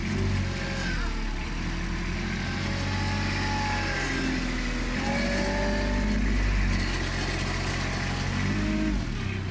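Knikmops mini articulated loader's engine running, its pitch rising and falling as the machine is driven and worked, with a fainter higher whine gliding up and down over it in the middle.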